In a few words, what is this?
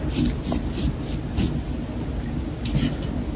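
paintbrush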